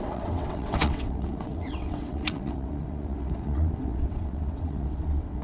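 Low steady outdoor rumble, with two sharp clicks and a faint short falling chirp.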